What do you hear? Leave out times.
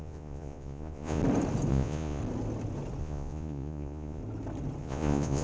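Mitsubishi Pajero driving through puddles on a gravel track, heard from inside the cabin.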